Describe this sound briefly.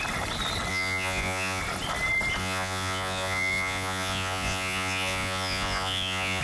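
Bird calls.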